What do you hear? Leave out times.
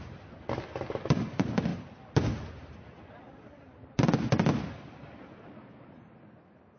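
Aerial firework shells bursting one after another in a fast barrage, sharp bangs each trailing off in a long echo.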